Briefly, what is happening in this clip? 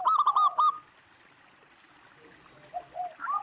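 Zebra dove (local perkutut) singing.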